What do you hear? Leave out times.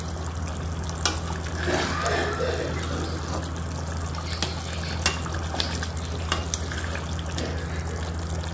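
Thick mustard fish curry simmering in a pan, with small bubbling pops and crackles over a steady low hum.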